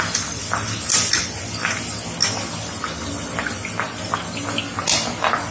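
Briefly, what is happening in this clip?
Hot oil sizzling around sweet jaggery-and-wheat-flour patties as they deep-fry in a wok.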